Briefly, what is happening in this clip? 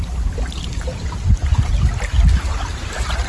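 Gusty wind buffeting the microphone in uneven low rumbles, over the faint wash of small wind-driven waves lapping at a lake shore.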